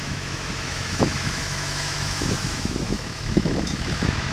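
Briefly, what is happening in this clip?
John Deere 4500 compact tractor's diesel engine running at a steady speed as it drives past, with a few short knocks and clanks from the machine.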